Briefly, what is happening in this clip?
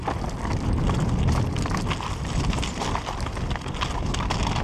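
Downhill mountain bike clattering over a rocky trail at speed: a steady run of irregular knocks and rattles from tyres hitting stones and the bike's frame and chain, over a constant low rumble of wind and rolling noise on the camera.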